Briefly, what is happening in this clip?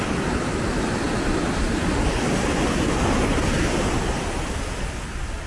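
Ocean surf washing onto a sandy beach, mixed with wind rumbling on the microphone.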